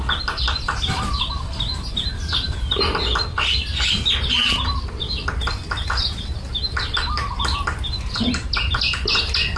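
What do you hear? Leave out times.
Woodpecker hammering on a tree in several short, rapid runs of knocks.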